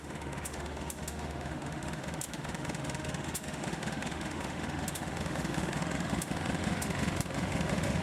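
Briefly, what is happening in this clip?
A KAI GE diesel-electric locomotive moving slowly past, with sharp wheel clicks and a brief rising wheel squeal.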